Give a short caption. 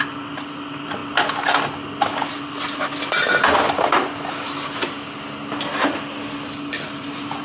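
Scattered sharp metallic clicks and clinks of a hand tool and wire connectors as wires are stripped and joined at an oil burner's control box, over a faint steady hum.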